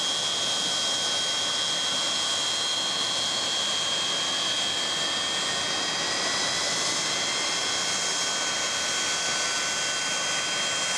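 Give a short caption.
Boeing 737-200's Pratt & Whitney JT8D turbofan engines during engine start: a loud, steady jet whine with two high steady tones.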